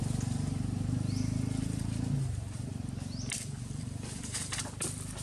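Outdoor ambience: a low steady hum that fades out a little over two seconds in, then a few sharp clicks and crackles, two of them standing out, with faint short high chirps.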